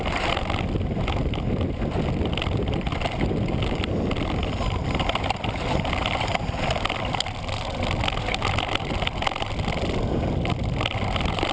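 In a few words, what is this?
mountain bike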